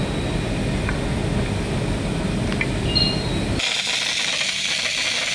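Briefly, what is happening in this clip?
Steady low workshop hum with a couple of small clicks.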